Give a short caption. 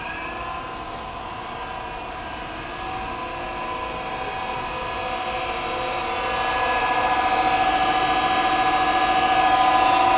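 Reishauer RZ 301-AS CNC gear grinder running under power.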